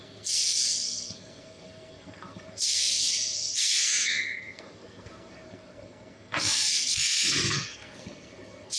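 Plastic blow-moulding machine making broom handles, its compressed air hissing out in short bursts, about six in all, a second or two apart. A sharp clack comes about six seconds in.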